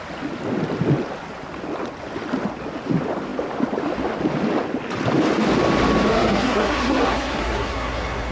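Wind and waves: a steady rush of noise with soft swells, growing louder with a low rumble beneath about five seconds in. A faint tone comes and goes in the last few seconds.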